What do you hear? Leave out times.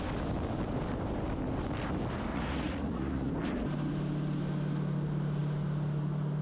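Yamaha WaveRunner jet ski engine running at speed.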